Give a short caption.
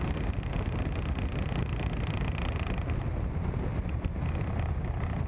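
Motor vehicle engine running steadily at road speed, with wind buffeting the microphone and road noise.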